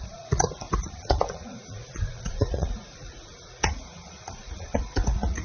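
Typing on a computer keyboard: irregular keystrokes in short runs and pauses, with one louder key strike a little past three and a half seconds in.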